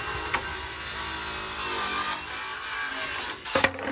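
Cordless power saw cutting through a wooden door jamb, its motor running steadily under load, then a sharp clatter about three and a half seconds in as the cut-off piece of jamb falls onto the concrete.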